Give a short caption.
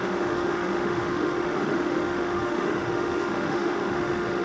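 Boeing 747-400's jet engines at taxi idle, heard from inside the cabin: a steady hum with a constant drone note.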